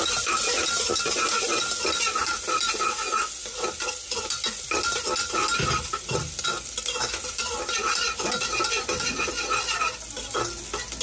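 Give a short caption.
Food frying and sizzling in a pan while it is stirred, with many quick clicks and scrapes of a utensil against the pan.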